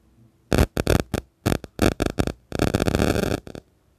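Clear plastic packing wrap crinkling and rustling as a gas stove is unwrapped: a quick run of sharp crackles starting under a second in, one longer rustle about three seconds in, then a couple of small clicks.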